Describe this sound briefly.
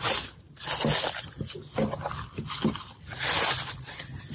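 Clear plastic wrap being peeled and crinkled off a speaker's front panel: a series of rustling swishes, with a few light knocks in between.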